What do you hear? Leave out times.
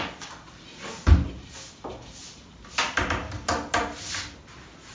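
Long thin wooden rolling pin (oklava) working yufka dough on a glass tabletop.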